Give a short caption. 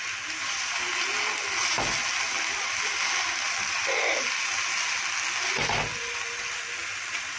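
Spinach sizzling in a wok as it is stir-fried, a steady hiss, with the tongs clicking against the pan now and then as the leaves are turned.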